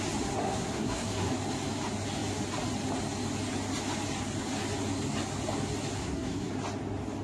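Commercial electric meat grinder running with a steady motor hum and hiss.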